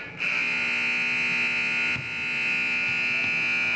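Gym scoreboard buzzer sounding a loud, steady, high-pitched tone: a short blast, a brief gap, then one long blast, the horn signalling the end of a period of play.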